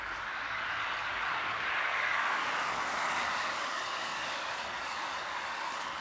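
A road vehicle driving past: its tyre and engine noise swells to a peak about two and a half seconds in, then fades.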